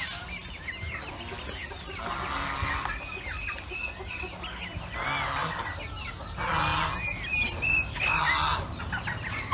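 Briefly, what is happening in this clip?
Poultry calling: repeated short clucks and peeps from chickens and Pekin ducklings, with small splashes of water from the ducklings paddling in a basin.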